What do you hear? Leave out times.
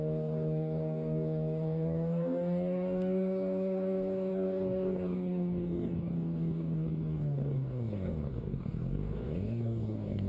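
2005 Yamaha R1 inline-four sport-bike engine running hard at high revs under way on a racetrack, heard close up from the tail.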